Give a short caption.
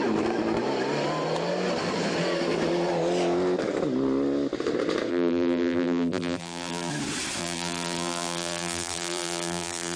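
Mitsubishi Lancer Evolution rally car's turbocharged four-cylinder engine at full race effort, revving up and dropping again and again as it shifts through the gears and slows for bends.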